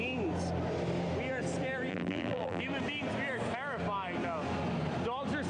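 Several voices talking and exclaiming over one another, with a steady low hum underneath.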